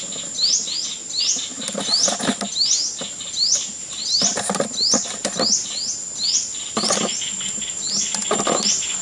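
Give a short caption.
Hands working a plastic bottle, wooden sticks and a rubber band, making irregular taps, crinkles and rustles.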